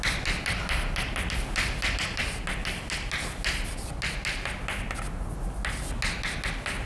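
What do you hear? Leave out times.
Chalk writing on a blackboard: many quick sharp taps and short scrapes as each symbol is drawn.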